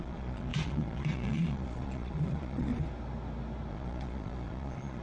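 A person swallowing pills with a drink of water: a few small clicks and soft gulping sounds in the first three seconds, then only a steady low hum.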